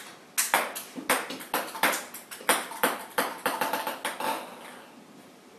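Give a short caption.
Table-tennis rally.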